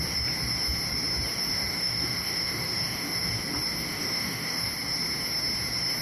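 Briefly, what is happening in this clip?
A steady night-time chorus of insects such as crickets, several even high-pitched trills held unbroken, over a faint low rumble.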